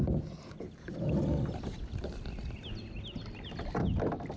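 Hollow knocks on a plastic kayak hull, one just after the start and a louder one about four seconds in, with a faint wash of water and wind between them.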